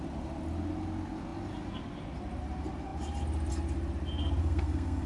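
Street traffic, led by a vehicle engine's low, steady running drone that grows louder about three and a half to four and a half seconds in.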